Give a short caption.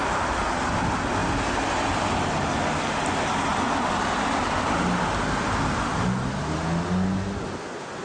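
Road traffic on the street, with cars driving past in a steady rush of tyre and engine noise.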